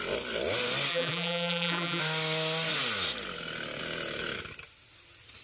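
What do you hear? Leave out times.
Gasoline chainsaw cutting through a felled palm trunk.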